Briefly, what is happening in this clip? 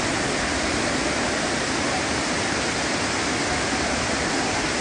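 Large waterfall cascading over a rock face: water pouring and splashing in a steady, unbroken rush.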